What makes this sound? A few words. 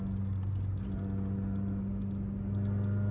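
car engine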